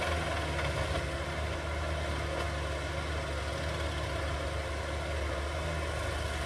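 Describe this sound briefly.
Tigercat M726E forestry mulcher's diesel engine running steadily under load while its mulching head works through brush.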